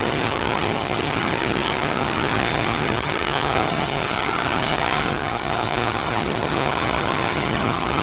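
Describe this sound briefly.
Turboprop airliner taking off and climbing away, its engines and propellers running at take-off power in a steady loud drone. Gusty wind buffets the microphone throughout.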